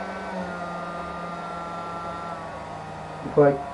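Hair-dryer fan motor running steadily with a whine, its speed set by PWM from an Arduino through a MOSFET; the pitch drops slightly about half a second in.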